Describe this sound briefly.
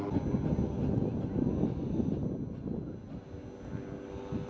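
Twin engines of a large radio-controlled Heinkel He 111 model droning steadily in flight.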